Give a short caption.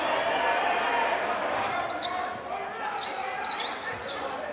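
Basketball being dribbled and bouncing on a hardwood gym court amid crowd voices and shouts in the gym.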